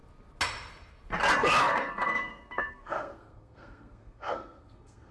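Loaded T-bar row bar set down: a knock, then iron weight plates clanking and ringing against each other and the frame. Two hard breaths follow from the lifter.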